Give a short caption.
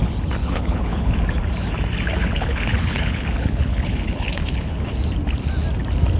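Low, steady rumble of wind on the microphone.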